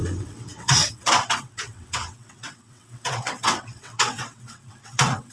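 Irregular sharp clicks and knocks as a plastic-housed solar floodlight is handled and shifted on a wooden table.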